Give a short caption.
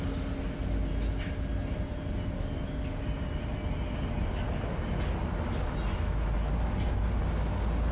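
Interior of a moving Frankfurt R-type low-floor tram: a steady running rumble from wheels on rail, with scattered short clicks and knocks.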